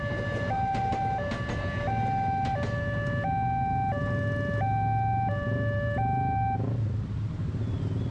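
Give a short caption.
Level-crossing warning alarm sounding an alternating two-note tone over the low rumble of a passing train.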